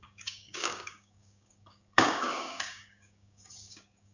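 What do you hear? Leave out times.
A sheet of paper rustling and sliding on a tabletop as it is handled and repositioned, in several short crisp bursts.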